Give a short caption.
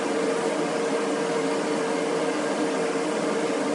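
Steady whirring hum of running woodworking machinery, idling rather than cutting, with one strong steady mid-pitched tone.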